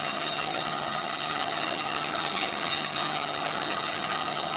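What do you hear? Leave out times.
Borewell drilling rig drilling a water well: a loud, steady mechanical din with several high whining tones held over it, unchanged throughout.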